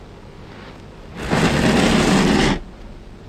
Sound effects > Objects / House appliances
4 strokes on a fabric desk mat
A soft, textured fabric sound similar to a stroke or swipe across a large desk mat. The surface is slightly rough, made of woven polyester or microfiber, and produces a gentle brushing or dragging noise when touched or moved against. The sound feels dry, close, and intimate — like a slow motion of cloth being rubbed or drawn across a desk surface.
polyester, rub, fabric, friction, dry, desk, close-up, microfiber, drag, brushing, soft, scratch, stroke